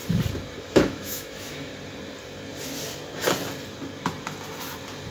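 Cardboard product boxes being handled and moved: a low thump just after the start, a sharp knock about a second in, then a rustle and a couple of light clicks.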